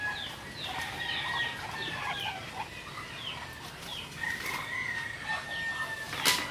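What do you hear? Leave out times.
Backyard poultry calling.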